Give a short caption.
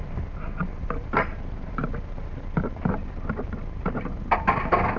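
Handling noise from a hand-held video camera being carried.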